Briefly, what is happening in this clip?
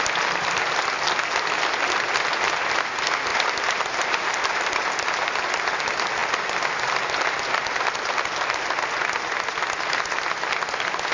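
A large audience applauding steadily without a break, a dense mass of clapping that fills a cathedral.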